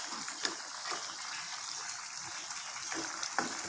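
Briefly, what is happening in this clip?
Food frying in a pan with a steady sizzle, while a metal spatula stirs it and knocks and scrapes against the pan now and then.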